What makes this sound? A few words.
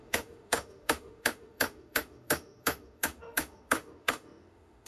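hammer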